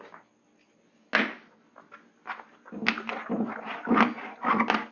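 Whiteboard duster wiping marker off a whiteboard in quick scrubbing strokes, about two a second, from about halfway in. A single sharp knock comes about a second in.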